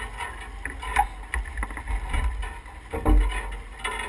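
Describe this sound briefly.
Water rushing along the hull of an S2 9.1 sailboat under sail, with gusty low rumbles throughout.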